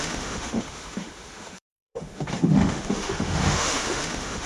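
Pool water splashing and sloshing as a heavy sit-on-top fishing kayak, a Jackson Coosa FD, is rolled over from capsized to right side up. The splash comes twice: it fades, cuts out briefly just under two seconds in, then starts again loudly and fades.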